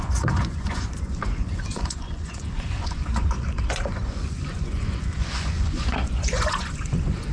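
A gill net being hauled in by hand from the water, with scattered small splashes, drips and clicks of net and fish over a steady low rumble.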